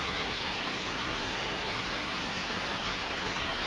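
Steady rush of splashing water with faint distant voices and shouts over it.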